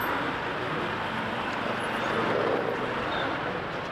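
Steady traffic noise of a dense pack of scooters and motorcycles crawling in a jam, heard from among them on a motorcycle: an even rushing hum in which no single engine stands out.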